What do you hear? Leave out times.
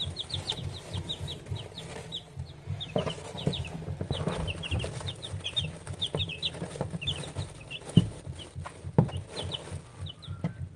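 Two-week-old buff chicks peeping.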